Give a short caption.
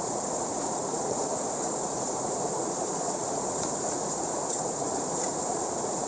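Steady rush of flowing river water, with a few faint clicks over it.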